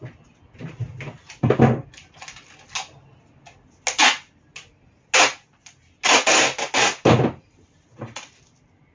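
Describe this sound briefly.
Clear packing tape being pulled off its roll: several short rips.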